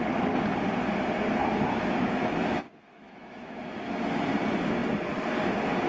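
Low, noisy rumble of a car in a vehicle inspection bay, amplified by the hall. It cuts off abruptly about two and a half seconds in, then builds up again as the taxi rolls out of the bay, and cuts off abruptly just before the end.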